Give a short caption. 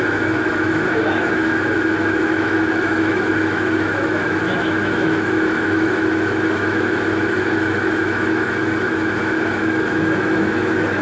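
Metal-turning centre lathe running, a steady machine hum with a constant whine from its motor and gearing.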